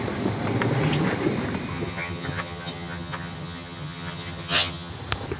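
Electric Polaris utility vehicle rolling over a sandy dirt track with no engine sound, only tyre crunch and small rattles, fading gradually as it slows. A short burst of noise comes about five seconds in.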